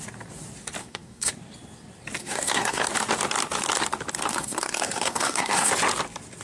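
Clear plastic packaging crinkling as hands rummage in it for about four seconds, after a few light taps.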